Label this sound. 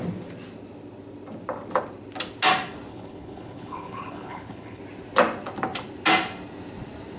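gas barbecue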